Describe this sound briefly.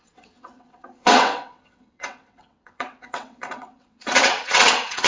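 Clicks and knocks of a Makita miter saw's plastic blade guard and its parts being handled.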